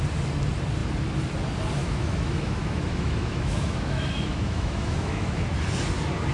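Steady low rumble of room background noise, with faint voices.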